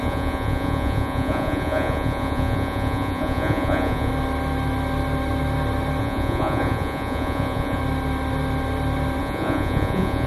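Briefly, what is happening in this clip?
Steady machine hum made of several constant tones and a low drone, unchanging throughout. Faint voices talk now and then in the background.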